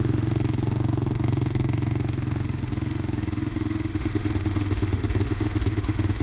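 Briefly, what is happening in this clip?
Husqvarna TE 450's single-cylinder four-stroke engine cold-started on the electric starter.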